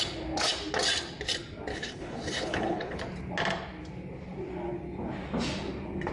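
A slotted metal spatula and tongs scraping along the inside of a large metal pan, with several sharp clinks of metal on metal as fried chicken feet are lifted out.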